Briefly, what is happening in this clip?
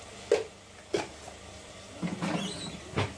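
Kitchen utensils knocking and clattering while a spoonful of ground coriander goes into an aluminium pressure cooker.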